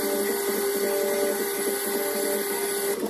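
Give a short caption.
Small metal lathe running, its motor and drive giving a steady whine while it turns a Dellorto PHBG 19 carburettor body held in the chuck, shortening the diffuser.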